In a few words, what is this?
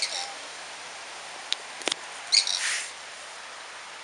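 bird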